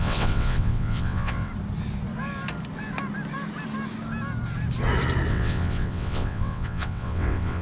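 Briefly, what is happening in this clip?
A large flock of geese honking, many short calls overlapping without a break.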